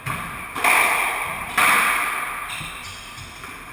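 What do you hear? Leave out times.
Squash rally.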